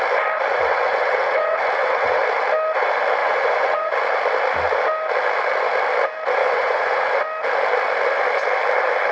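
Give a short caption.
Car dashboard radio putting out a steady hiss of static through its speaker.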